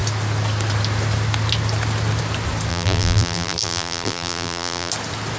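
A steady hiss with scattered short light ticks, like rain on a surface, over a low steady hum that stops about halfway through.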